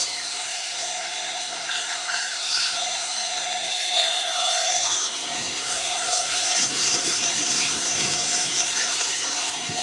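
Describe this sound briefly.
Flex-shaft rotary tool running with a steady high whine while its bit grinds into a wet glass bottle, the grinding growing louder in spells as the bit bites harder.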